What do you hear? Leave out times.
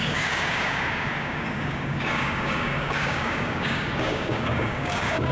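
Ball hockey play.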